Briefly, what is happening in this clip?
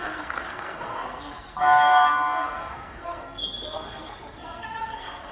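A basketball bouncing on a hardwood court, with squeaks and players' voices echoing in a large, mostly empty hall.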